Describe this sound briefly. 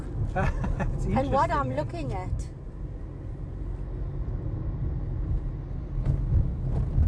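Car driving on city streets, heard from inside the cabin: a steady low rumble of road and engine noise.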